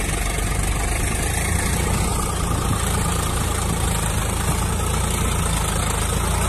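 Swaraj 744 FE tractor's three-cylinder diesel engine running steadily as it tows a loaded trolley through a muddy paddy field.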